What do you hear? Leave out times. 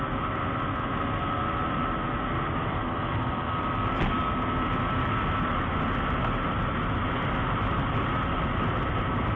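Motorcycle engine and wind rush heard from an onboard camera.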